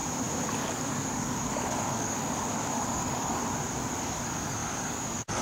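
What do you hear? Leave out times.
Outdoor ambience beside floodwater in woods: a steady wash of noise with a faint, thin, steady high whine and scattered short soft sounds.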